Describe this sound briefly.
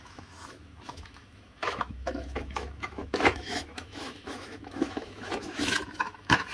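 Hot Wheels blister-pack cards being handled: cardboard backings and plastic blisters rubbing and scraping against each other and the cardboard box as a card is pulled out.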